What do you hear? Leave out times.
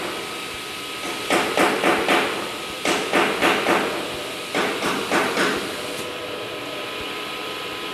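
CNC router with automatic tool changer working through a tool change and tool-length measurement.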